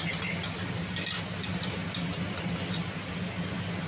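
A metal spoon scraping ghee out of a china bowl into an aluminium kadai, with a few light clinks near the start, about a second in and about two seconds in, over a steady low hum.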